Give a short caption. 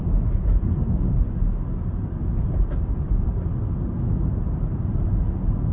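Audi 3.0 TDI V6 diesel pulling steadily under load while towing a heavy trailer, heard from inside the cabin. The engine drone mixes with road noise at constant revs, with no change in pitch.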